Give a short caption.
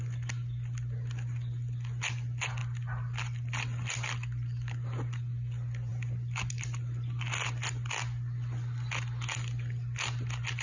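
Plastic 4x4 speed cube being turned by hand: the layers clack and click in quick irregular flurries, with a few quieter pauses between bursts of turning. A steady low hum runs underneath.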